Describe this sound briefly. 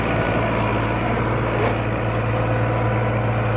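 Farm tractor's diesel engine running steadily as it pulls a rotavator tilling the soil.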